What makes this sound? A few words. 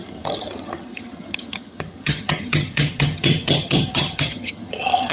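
digging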